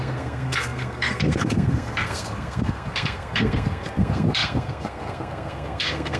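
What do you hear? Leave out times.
Scattered clicks and knocks with a few dull thumps as someone moves about inside and around a large SUV, handling its seats, doors and tailgate.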